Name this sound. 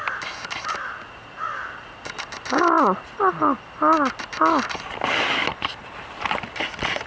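crow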